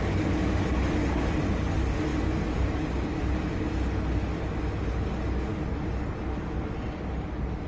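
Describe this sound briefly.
Kanto Railway Joso Line diesel railcar going by on the track.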